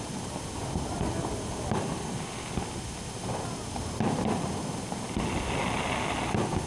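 Aerial fireworks shells bursting overhead: a string of about nine sharp bangs at uneven intervals, with a brief hiss around five and a half seconds in.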